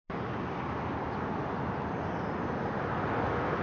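Steady hiss of highway traffic, cutting in abruptly just after the start.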